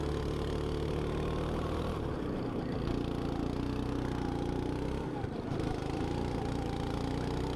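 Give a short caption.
Go-kart engine heard from the driver's seat, its pitch rising and falling as the kart accelerates and eases off through the corners.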